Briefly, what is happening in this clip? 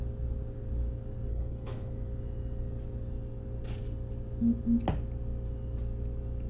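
Steady low electrical hum of room tone, with a few faint clicks and taps from hands handling a small diecast car and an acrylic paint marker.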